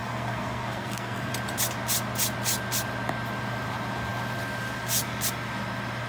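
Pencil eraser scrubbing on sketchbook paper: a quick run of five short rubbing strokes about two seconds in, then two more near the end, over a steady low hum.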